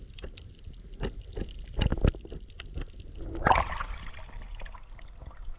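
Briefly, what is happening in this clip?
Water gurgling and sloshing around an underwater camera, with many irregular clicks and knocks.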